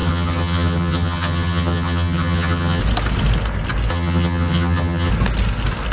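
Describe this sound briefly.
Safari vehicle jolting along a rough, rocky dirt road: a steady low rumble from inside the cabin, full of rattles and small knocks.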